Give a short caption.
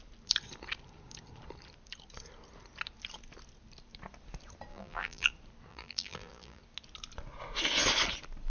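Close-miked chewing of squid ink pasta with shrimp and cherry tomatoes.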